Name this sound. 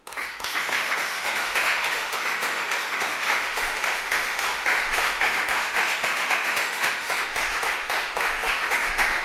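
audience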